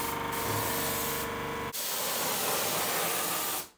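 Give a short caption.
Paint spray gun spraying grey paint onto a motorcycle mudguard.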